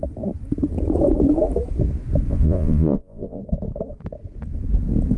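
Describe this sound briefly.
Muffled underwater rumbling and gurgling of water moving against a submerged camera.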